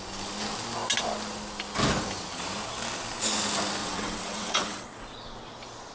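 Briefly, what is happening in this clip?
Skewered ostrich meat sizzling over hot charcoal, with a few sharp metallic clicks as the skewers are handled and turned.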